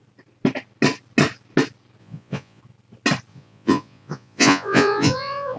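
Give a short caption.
Kitten mewing.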